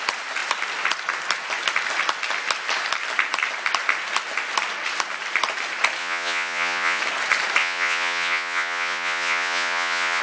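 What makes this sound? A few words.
audience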